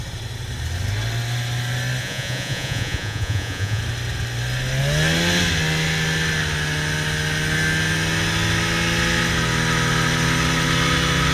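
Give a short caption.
Snowmobile engine pulling away.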